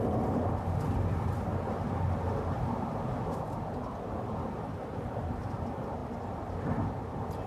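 Steady low rumble of a car driving on the highway, heard from inside the cabin.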